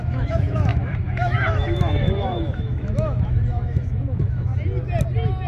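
Overlapping shouts and calls of players and spectators across a soccer pitch, no single voice clear, over a steady low rumble.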